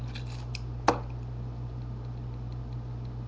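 A steady low hum with a few faint clicks early on and one sharp click about a second in.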